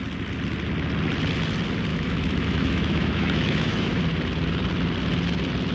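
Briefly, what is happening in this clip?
Turboprop airplane flying past.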